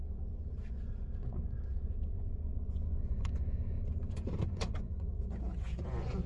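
Turbocharged 1.8-litre four-cylinder engine of a VW New Beetle 1.8T running at a steady idle, heard as a low rumble from inside the cabin, with a couple of sharp clicks about halfway through.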